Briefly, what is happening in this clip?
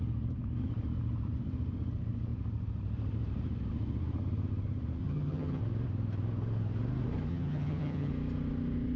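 CFMOTO 450MT parallel-twin motorcycle engine running under way on a trail.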